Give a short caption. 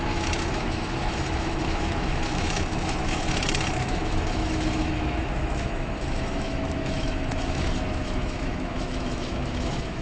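Inside an express coach cruising at highway speed: a steady mix of engine hum and tyre and road noise, the engine's tone drifting slowly in pitch. A few short knocks from bumps cut through.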